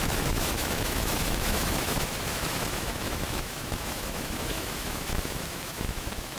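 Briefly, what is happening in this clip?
Loud, steady static hiss with a fine crackle, spread evenly from low to high pitches and cutting in abruptly just before, with no speech audible through it: an audio signal fault, such as a microphone or recording dropout, that drowns out the speaker.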